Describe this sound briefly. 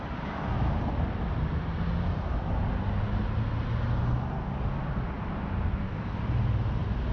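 Road traffic on a multi-lane road: a steady wash of tyre and engine noise, with the hum of passing vehicles swelling and fading.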